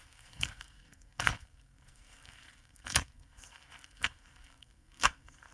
Sound effects > Objects / House appliances
Wet Rag in Bowl
Took a fully wet rag and slopped it around a bowl. Great sloppy sound for layering Recorded using an external Rode video shotgun mic on a Zoom H1essential recorder
rag, slimy, sloppy, slosh, squeezing, towel, wet, wringing